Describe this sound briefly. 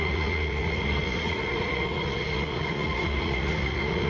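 F-16 fighter jet engines running on the ground: a steady loud roar with a high whine.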